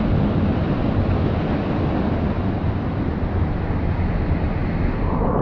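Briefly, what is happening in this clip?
Waterfall and plunge-pool water heard underwater on a GoPro: a muffled, gurgling rush with the high sounds cut away.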